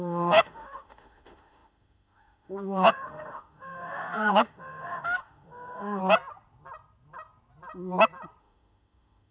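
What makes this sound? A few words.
goose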